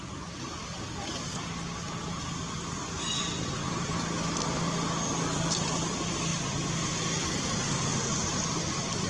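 Steady outdoor background noise with a low motor-like hum that slowly grows louder, with a brief high chirp and a faint click partway through.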